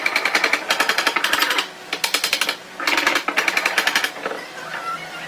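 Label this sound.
hammer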